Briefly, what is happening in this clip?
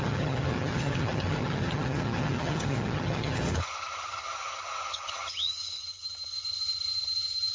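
Tabletop blender motor running as it grinds laptop circuit-board pieces, a dense noise with a low hum and sharp rattling of fragments.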